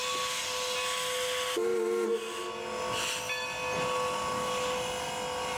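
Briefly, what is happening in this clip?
Steam locomotive hissing steadily as steam vents from its cylinder cocks.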